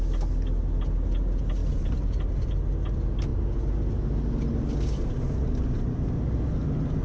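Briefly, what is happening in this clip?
Renault Trucks T-range cab interior while driving: steady diesel engine rumble and road noise.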